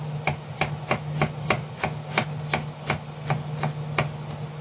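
Chef's knife slicing fresh ginger on a wooden cutting board: a steady run of about a dozen sharp taps of the blade against the board, roughly three a second, over a faint steady low hum.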